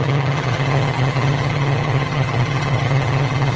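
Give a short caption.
An 8mm film projector running steadily: an even motor hum with mechanical clatter from the film drive.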